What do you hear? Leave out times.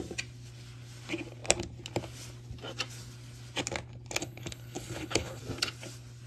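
Plastic Lego bricks and tiles clicking and tapping as they are handled and pressed onto each other.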